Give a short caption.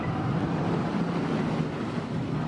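Lightning Rod roller coaster train running along its track: a steady, loud rumble, with a few faint bird chirps.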